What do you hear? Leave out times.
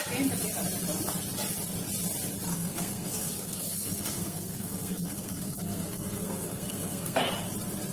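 Chopped onion, tomato and greens sizzling steadily in hot oil in a stainless steel kadai.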